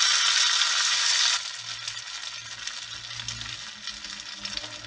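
Semolina vadas deep-frying in hot oil in a kadhai: a steady sizzle with fine crackling that suddenly drops to a quieter sizzle about one and a half seconds in.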